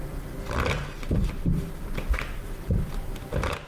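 A deck of oracle cards being shuffled by hand, giving a series of sharp snaps and taps, about six across the few seconds.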